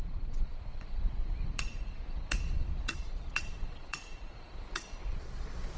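Wind rumbling on the microphone, with six sharp metallic clinks that each ring briefly, spaced about half a second to a second apart through the middle.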